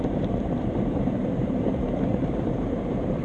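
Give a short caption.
HO scale model tram's motor and wheels running steadily along the track, a continuous whirring rumble.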